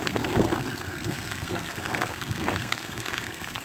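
Heavy rain falling in a downpour: a steady hiss of rain with many scattered short ticks of single drops striking.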